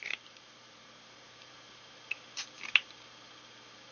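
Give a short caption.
Small pump spray bottle of Brutus Monroe surface spray ink being pressed in short sprays, mostly in quick pairs.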